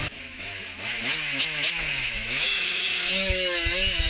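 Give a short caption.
1989 Yamaha YZ125 single-cylinder two-stroke engine ridden hard off-road, heard close from on board the bike. Its revs repeatedly climb and drop as the rider accelerates and changes gear.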